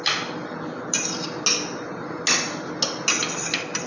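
Eggs and sweet corn being beaten in a ceramic plate with a metal utensil, which clinks sharply against the plate about eight times at an uneven pace.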